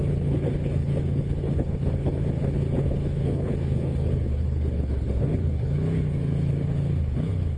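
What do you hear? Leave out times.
Ducati 900FE's air-cooled V-twin engine running at steady cruising revs while riding.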